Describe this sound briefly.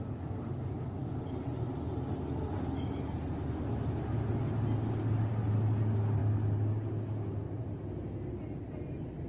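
Small diesel shunting locomotive running past as it hauls a train of carriages.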